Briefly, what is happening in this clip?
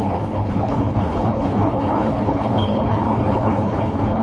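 Light rail train running along an elevated track, heard from inside the front cab.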